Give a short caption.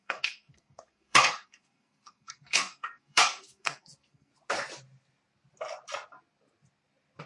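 A sealed hockey card box being torn open and unpacked by hand.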